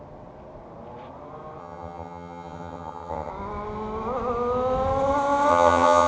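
FG Modellsport 2WD RC car's two-stroke petrol engine running at speed, its note climbing in pitch and growing steadily louder from about one and a half seconds in.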